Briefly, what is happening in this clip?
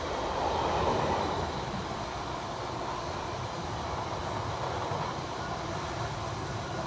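Freightliner Class 59 diesel locomotive 59101.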